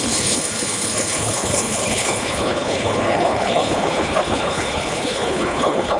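Southeastern Class 375 Electrostar electric train running past, with a high-pitched motor whine that cuts off about two seconds in. After that comes a steady wheel-and-rail rumble, with a few sharp clicks near the end.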